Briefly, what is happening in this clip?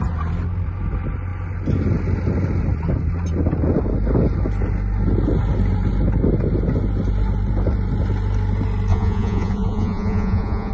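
Diesel engine of earthmoving machinery running steadily under work.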